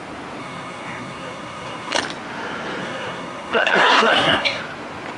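Hall ambience with a few short coughs from the audience. The loudest cough, about a second long, comes about three and a half seconds in.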